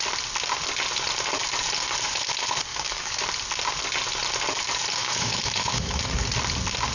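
Dense, steady crackling like food sizzling in a pan, full of fine clicks, which stops suddenly about a second before the end. A low rumble is left after it.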